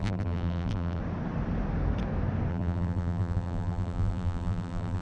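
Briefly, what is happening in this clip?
Steady low rumble of outdoor traffic.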